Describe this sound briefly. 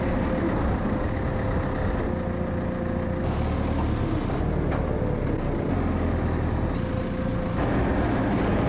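Diesel engine of a farm yard loader running under way, loud and steady.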